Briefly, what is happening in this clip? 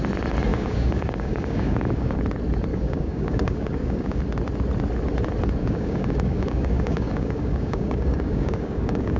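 Steady road and engine rumble of a moving car, heard from inside the cabin.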